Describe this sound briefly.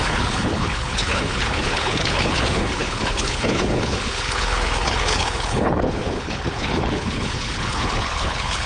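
Massey Ferguson 35X's 2.5-litre three-cylinder diesel engine running steadily while pulling a two-furrow plough through the ground, with wind buffeting the microphone throughout.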